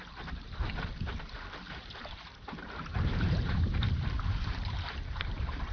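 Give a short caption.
Water splashing and bubbling in the wake of a stand-up paddleboard as it moves over calm sea, with gusts of wind buffeting the microphone.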